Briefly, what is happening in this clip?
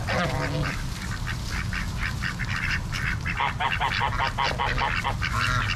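A flock of domestic geese and ducks calling.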